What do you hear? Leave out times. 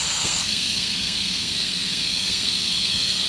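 Altendorf WA80 sliding-table panel saw and its dust extraction running with a steady, loud whine and rumble as plywood panels are fed through it.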